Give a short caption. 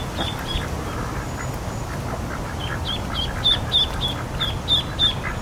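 Ducks and geese calling.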